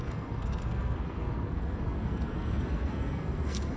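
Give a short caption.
Steady low rumble of outdoor background noise, with a few faint short clicks.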